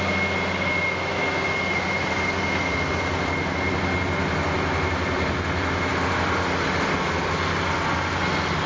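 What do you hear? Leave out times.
Diesel farm tractors running as they drive slowly past one after another, a steady engine drone.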